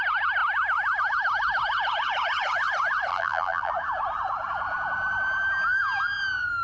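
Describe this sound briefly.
Sheriff's patrol car sirens approaching.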